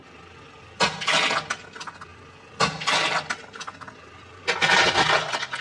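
Car tyre rolling over and crushing small objects such as snack bags and plastic toys, with crunching and cracking in three bursts.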